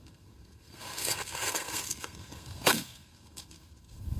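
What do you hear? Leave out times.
Shotgun shots.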